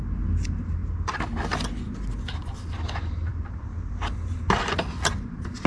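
Sprockets of a Shimano Ultegra R8000 11-speed cassette clinking and rattling as the cassette is handled and set into its cardboard box, with a few sharp clicks in the second half. A steady low rumble runs underneath.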